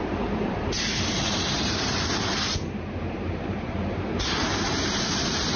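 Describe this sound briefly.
HTE-compliant gravity-feed air spray gun spraying clear coat.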